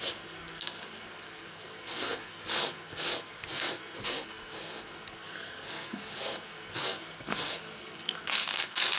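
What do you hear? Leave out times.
Baby wipe rubbed back and forth over a large rubber brick-wall stamp, cleaning the ink off its textured surface.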